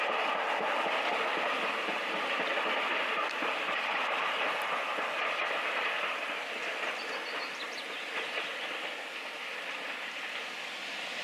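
Passenger train running away along the track, its wheels clicking and clattering over the rails, the sound fading as the train draws into the distance.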